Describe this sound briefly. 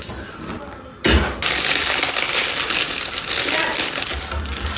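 Plastic instant-noodle packet crinkling and rustling as it is handled and emptied into a pot.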